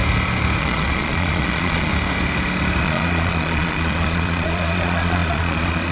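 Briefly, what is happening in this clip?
An engine running steadily: a low, even hum with a faint high whine over it.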